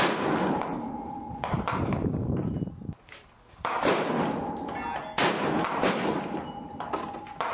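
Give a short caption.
A string of rifle shots, four loud reports with long echoing tails and several fainter shots in between.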